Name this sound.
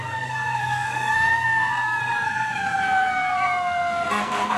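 fire engine siren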